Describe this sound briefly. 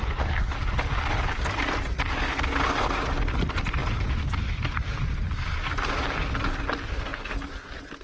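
Mountain bike riding down a rocky, gravelly trail: tyres grinding over rock and loose stones, with frequent knocks and rattles from the bike and wind rumbling on the microphone.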